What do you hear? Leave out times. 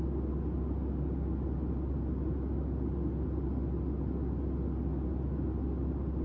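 Steady, low cabin noise of a Boeing 737-700 in flight: its CFM56-7B turbofan engines and the rush of air over the fuselage, heard from inside the cabin.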